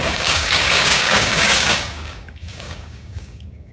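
Shiny gift wrapping paper being ripped and torn off a cardboard box, a loud rustling rip for about the first two seconds, then quieter rustling.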